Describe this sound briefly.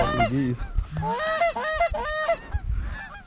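Canada geese honking and clucking, many short calls overlapping in quick succession, as a flock works toward the decoys.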